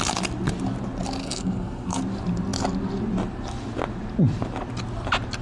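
Crunching bites and chewing of a dry, crisp cassava flatbread (salbaro), close to a clip-on microphone. There is one loud crunch about a third of half a second in, then a run of smaller crunches through the rest.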